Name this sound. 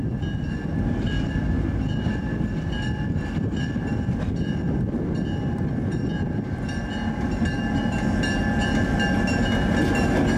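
train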